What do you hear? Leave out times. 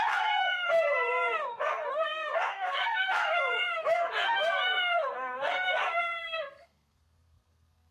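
Two Siberian huskies howling at each other, their overlapping howls wavering up and down in pitch and broken by short pauses.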